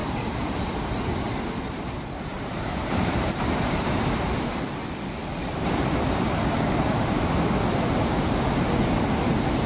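A waterfall's water pouring down a rock cliff into a pool makes a steady rushing noise. It gets a little louder about five and a half seconds in.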